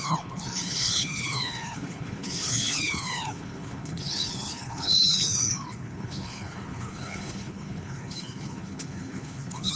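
Kittens meowing again and again, high-pitched cries that fall in pitch, coming every second or two, the loudest about four and a half seconds in.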